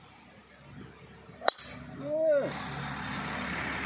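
Golf driver striking a golf ball: one sharp crack a little under two seconds in.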